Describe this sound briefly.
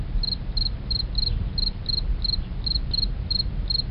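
An insect chirping.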